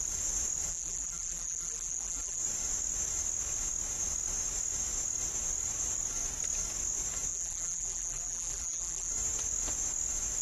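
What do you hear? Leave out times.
Steady high-pitched chorus of forest insects such as crickets, trilling without a break.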